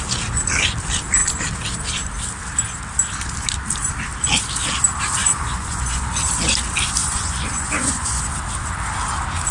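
German Pinschers playing, giving short yips and whimpers every so often over a steady low rumble.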